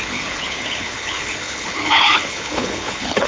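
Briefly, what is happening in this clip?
Goats bleating.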